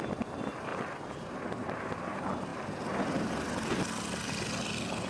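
Distant firecrackers and fireworks going off across a city, a continuous din of many overlapping pops and bangs, with wind on the microphone.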